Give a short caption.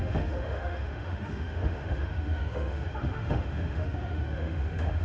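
Cabin sound of a JNR KiHa 30 diesel railcar under way: its DMH17H diesel engine runs with a steady low drone under wheel-and-rail noise, with a few faint clicks from the track.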